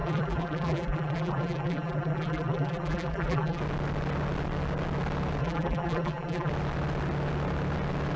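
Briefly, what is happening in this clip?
1930 Ford Model A's four-cylinder flathead engine running at steady highway cruise, heard from inside the car as a steady low drone under road and wind noise. The engine is running on its newly installed FSI distributor.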